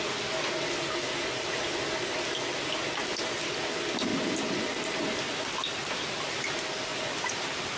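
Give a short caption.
Steady rain with scattered drops plinking and plopping into a metal bin brimming with water beneath a rain chain.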